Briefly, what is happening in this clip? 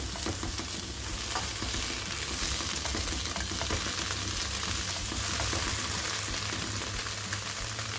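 Eggplant pieces sizzling as they fry in oil in a nonstick frying pan, turned over with a metal fork.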